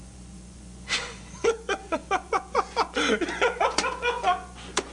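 A man laughing: a quick run of short bursts starting about a second in, over a steady low electrical hum.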